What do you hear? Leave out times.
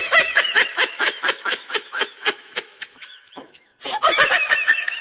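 A person laughing hard in quick, repeated bursts, in two long fits that each trail off.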